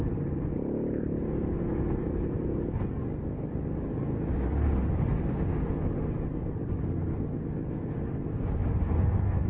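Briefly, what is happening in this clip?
Yamaha XT 660Z Ténéré's single-cylinder engine running under way on a dirt road, its level rising and falling with the throttle, with a steady rush of wind and road noise over it.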